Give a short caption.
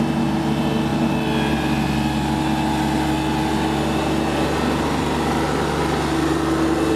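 The John Deere 3245C mower's Yanmar 3TNV84-T three-cylinder turbo diesel runs steadily at working speed.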